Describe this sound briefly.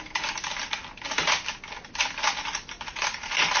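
Plastic 3x3 Rubik's cube being turned quickly by hand.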